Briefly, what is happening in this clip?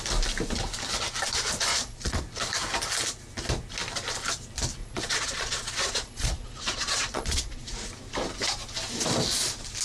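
Handling of cardboard trading-card boxes and foil card packs.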